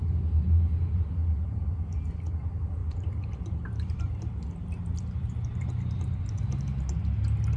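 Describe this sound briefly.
Water being poured from a plastic jug into the PVC priming fitting of a shallow-well jet pump to prime it, with a steady low rumble throughout.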